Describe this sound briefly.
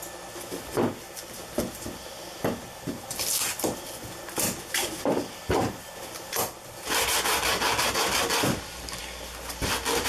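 A red Speedway workshop machine's electric motor running loudly.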